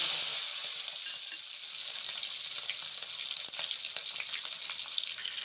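Peeled shallots hitting hot sesame oil with mustard, fenugreek and cumin seeds: a sudden loud hiss that settles into a steady sizzle with faint crackles, while a steel ladle stirs them in the pan.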